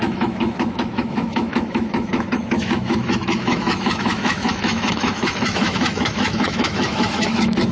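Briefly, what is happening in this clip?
Electric chip-slicing machine with a 180-watt motor running steadily, its spinning blade chopping a tuber into crinkle-cut slices with a rapid, even run of cutting clicks over the motor's hum.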